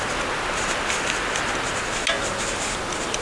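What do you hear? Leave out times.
Sharp clicks at irregular intervals, about eight in all.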